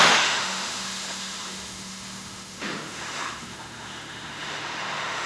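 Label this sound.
waves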